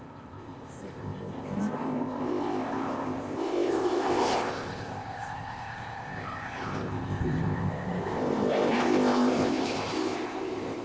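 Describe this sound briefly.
Drift cars' engines revving hard and dropping back as they pass on the track, four loud swells of rising engine pitch with tyre noise mixed in.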